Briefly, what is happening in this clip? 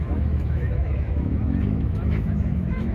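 Chatter of many voices in a crowd, none standing out, over a steady low rumble.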